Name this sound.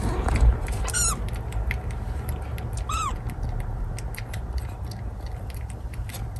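kitten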